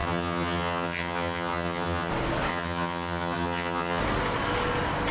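Steady background din of a busy indoor market hall: a low rumble and murmur of voices, with a few short clinks and knocks.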